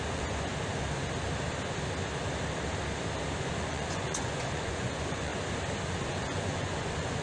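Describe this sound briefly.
Steady, even rushing cabin noise inside an Airbus A320ceo cockpit while the airliner taxis.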